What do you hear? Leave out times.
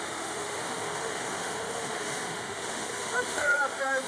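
Several demolition derby cars' engines running and revving together in the arena, a steady loud din, with voices heard over it in short spells.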